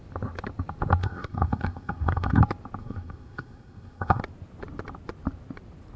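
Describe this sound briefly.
Footsteps and rustling through undergrowth on a forest trail.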